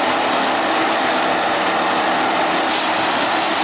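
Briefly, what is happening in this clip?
Plasser Unimat 3S points-and-crossing tamping machine at work, its engine and hydraulics running loudly and steadily while the vibrating tamping tines are driven into the ballast beside the sleepers. A few sharp knocks stand out now and then.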